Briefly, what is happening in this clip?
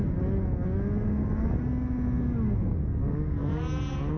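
Snowmobile engine running hard through deep powder snow, its pitch holding high and dipping and rising again several times as the throttle is eased and reapplied.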